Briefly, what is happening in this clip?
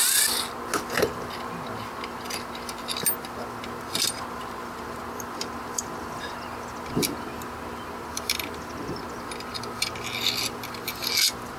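Hand screwdriver backing the mounting screws out of a GFCI outlet, and the outlet being pulled out of its box: scattered small metal clicks and scrapes.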